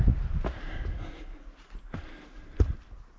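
Footsteps of a hiker walking up a rocky dirt trail: a few separate steps, one louder than the rest about three-quarters of the way through.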